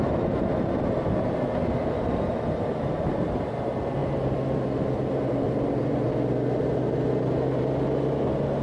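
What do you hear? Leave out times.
Motorcycle engine running steadily at road speed, its revs rising and falling gently.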